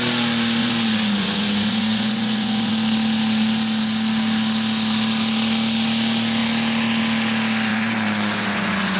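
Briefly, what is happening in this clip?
Deutz Agrotron Pro Stock pulling tractor's turbocharged diesel engine running flat out through a full pull against the weight-transfer sled.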